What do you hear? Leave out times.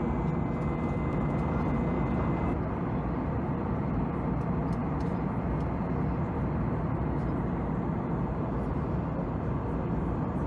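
Steady cabin noise of an Airbus A320neo in flight, from its Pratt & Whitney PW1100G geared turbofans and the rush of air past the fuselage, heard inside the cabin.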